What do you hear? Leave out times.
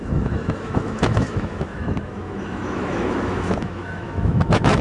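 Amtrak passenger train running past, with sharp clicks and knocks of the wheels on the rails.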